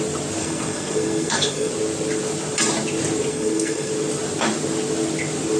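Urad dal vadas frying in hot oil in a metal kadai, with a steady sizzle and hum, while a metal slotted spatula clinks against the pan four times at uneven intervals.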